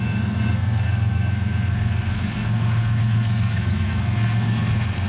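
Diesel locomotives of an approaching freight train, led by a GE ES44DC with its GEVO V12 engine, running with a steady low drone.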